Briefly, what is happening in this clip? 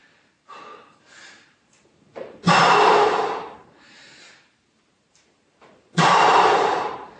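A person breathing hard under exertion.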